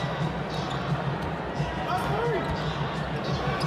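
A basketball being dribbled on a hardwood court over a steady hum of arena crowd noise. A single voice briefly calls out about two and a half seconds in.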